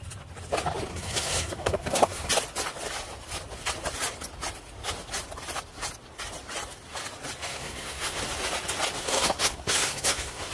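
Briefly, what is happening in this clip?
Footsteps through dense leafy undergrowth and dry leaf litter, with leaves and stems rustling and crackling in quick, irregular bursts.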